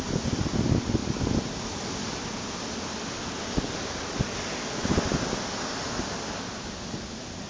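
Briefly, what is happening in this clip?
Ocean surf washing up a sandy beach.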